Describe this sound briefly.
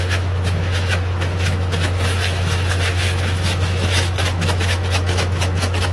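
Paper towel rubbing and rustling over small metal reel-handle parts, with many small handling clicks, over a steady low hum.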